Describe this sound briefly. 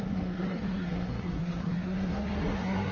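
ATV engine running steadily while riding, its pitch holding with slight rises and dips.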